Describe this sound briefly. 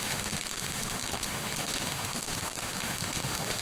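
Bonfire crackling with irregular pops, over a steady rush of flowing river water.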